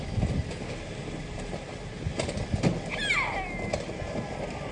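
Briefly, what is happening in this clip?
Low, steady rumble of a car rolling slowly, heard from inside the cabin through an open window, with scattered light knocks.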